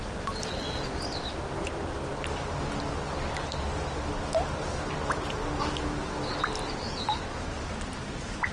Osaka, Shitennoji Temple, Gokuraku-jodo Garden - droplets from a bamboo pipe
droplets hitting surface of water on a big plate, voices of children and teachers from a nearby building.